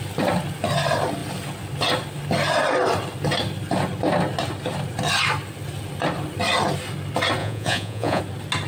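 Slotted steel spatula stirring and scraping semolina roasting in hot ghee in a black kadhai (wok), the first stage of making sooji halwa. There are irregular scrapes against the pan, about one or two a second.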